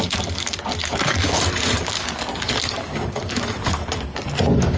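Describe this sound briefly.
Black plastic garbage bag rustling and crackling irregularly as it is pulled and tucked over the rim of a dust collector barrel under a bungee cord.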